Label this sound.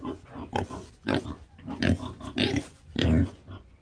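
boar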